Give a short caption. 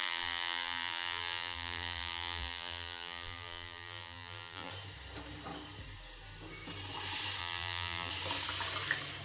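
Blended toor dal poured into a hot-oil spice tempering in a metal pot, setting off a sudden loud sizzling hiss that slowly dies down.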